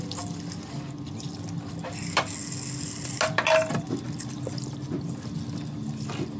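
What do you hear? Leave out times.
A thin stream of tap water runs into a plastic tub in a stainless steel sink. Scattered sharp knocks and clatters come from handling raw chicken pieces, a knife and a plastic colander in the sink.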